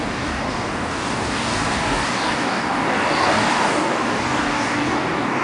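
Steady outdoor traffic noise, a continuous rumble and hiss that swells a little twice as vehicles go by.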